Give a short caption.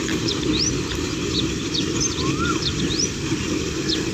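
Birds calling in open farmland.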